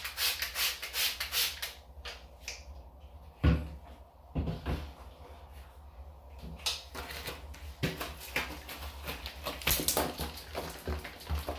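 Cleaning the inside of a plastic garbage can: a run of quick rasping strokes, then a quieter stretch with a couple of dull thumps about three and a half seconds in, then more scratchy strokes and light taps.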